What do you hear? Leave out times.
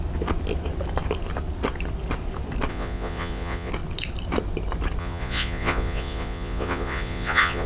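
Close-miked chewing and crisp, crunchy bites of food, pickled vegetables and raw green chili among them, in irregular sharp crunches through the whole stretch. Occasional clicks of a spoon and fork on the plate and bowl, over a low steady hum.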